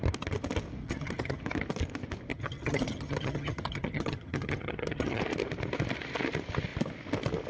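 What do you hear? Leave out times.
Fireworks display: aerial shells bursting in quick succession, a dense run of overlapping bangs and crackles.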